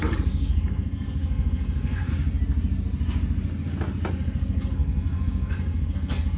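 Steady low mechanical drone with a thin high whine, typical of a rack router's cooling fans running, broken by a few light knocks and clatters near the start, about two-thirds through and near the end.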